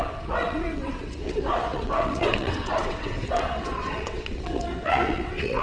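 A dog barking repeatedly, roughly once or twice a second, with people's voices mixed in.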